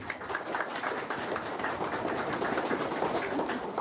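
Audience applause: many people clapping steadily, stopping near the end.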